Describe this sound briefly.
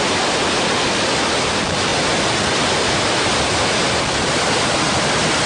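Floodwater pouring over a dam spillway: a loud, steady rushing of water that does not let up.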